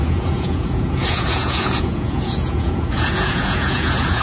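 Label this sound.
tarlatan wiping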